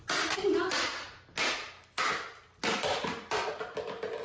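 Sharp impacts, about nine at uneven intervals, each ringing off briefly in a hard-walled, tiled room.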